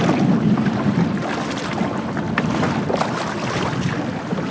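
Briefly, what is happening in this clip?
Choppy lake water slapping against the hull of a canoe as it is paddled along, with wind on the microphone.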